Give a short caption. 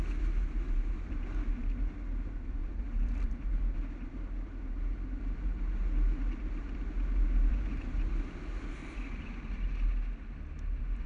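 Toyota Land Cruiser driving over soft sand dunes: the engine runs continuously under load, its note wavering up and down with the throttle over a heavy low rumble.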